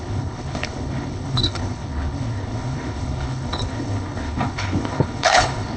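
Canon 80D DSLR: a few faint clicks, then two short high beeps about two seconds apart. Near the end comes a single loud, brief mechanical clack of the camera's mirror and shutter.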